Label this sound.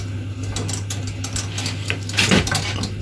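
oven timer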